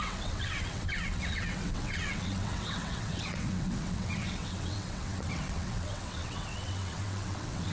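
Small birds chirping and twittering in quick short calls, busiest in the first two seconds and more scattered after, over a steady low hum.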